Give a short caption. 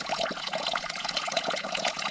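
Running water, a steady rushing and trickling.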